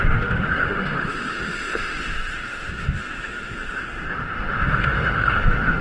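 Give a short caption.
Scuba diver breathing through a regulator underwater.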